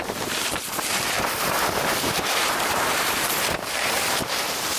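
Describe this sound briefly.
Wind rushing over the microphone of a camera carried by a skier moving downhill, with the hiss and scrape of skis on packed snow.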